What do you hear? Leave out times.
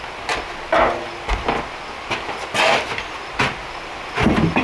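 Handheld cordless power tool run in two short bursts.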